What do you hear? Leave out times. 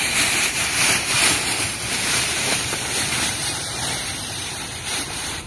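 Clear plastic bag crinkling and rustling as it is handled.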